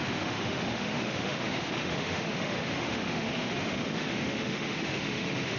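A large waterfall's rushing water: a loud, steady, unbroken roar of falling water.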